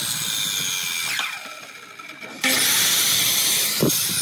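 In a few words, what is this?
miter saw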